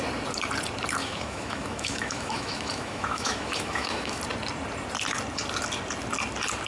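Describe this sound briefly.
Close-miked chewing and biting of spicy braised snail meat: wet mouth sounds with frequent irregular sharp clicks and smacks, along with fingers pulling the sticky pieces apart.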